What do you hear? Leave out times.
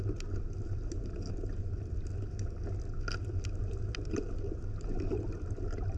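Underwater ambience picked up by a camera submerged on a coral reef: a steady low water rumble against the housing with faint scattered crackling clicks.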